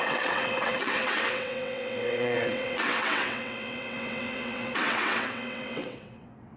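A steady electrical hum with three pairs of sharp knocks and clanks, about two seconds apart. Near the end the hum and the higher sounds drop away, leaving only a faint low noise.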